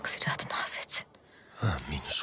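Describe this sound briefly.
Hushed, whispered speech in two short stretches, with a brief pause between them.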